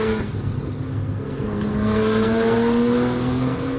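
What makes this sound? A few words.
car engine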